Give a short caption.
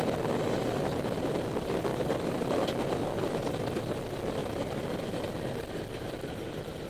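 Airbus A319 rolling out on the runway after touchdown, heard from the cockpit.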